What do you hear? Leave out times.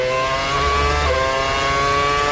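Formula 1 V8 engine running at racing revs. Its pitch climbs and falls again and again.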